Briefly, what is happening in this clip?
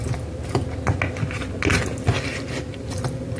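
Fork stirring soft mashed potatoes in a plastic microwave container: faint, scattered clicks and scrapes of the utensil against the container.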